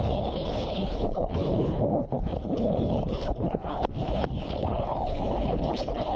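Turbulent whitewater rushing right at a GoPro action camera as a bodyboard rides through a breaking wave, with scattered splashes and knocks through the middle.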